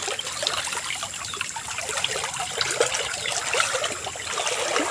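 Creek water trickling and flowing, with many small splashes.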